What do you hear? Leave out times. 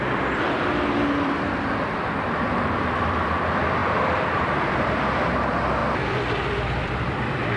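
Motor traffic noise: a steady engine hum and road noise from vehicles moving along a town street. The hum shifts a couple of times.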